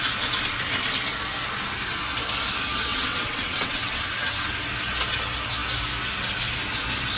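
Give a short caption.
Small OO gauge model shunter locomotive running round the track: a faint steady motor whirr with scattered light clicks.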